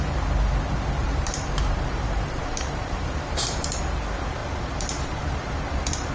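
Computer mouse clicking: several single sharp clicks, unevenly spaced, over a low steady hum.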